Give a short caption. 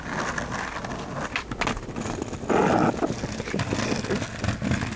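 Skateboard wheels rolling over brick paving, with several sharp clacks of the board striking the ground.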